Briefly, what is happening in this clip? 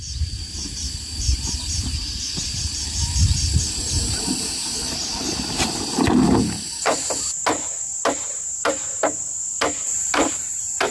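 Insects shrilling in a steady high drone.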